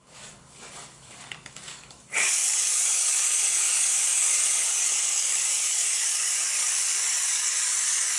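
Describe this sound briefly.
Compressed-air vacuum ejector of a Convum SGP sponge vacuum gripper hissing steadily while the pad holds a bag by suction.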